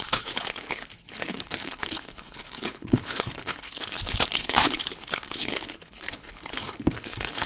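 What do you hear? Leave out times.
Trading card pack wrappers being torn open and crumpled by hand: a dense, continuous crinkling and tearing.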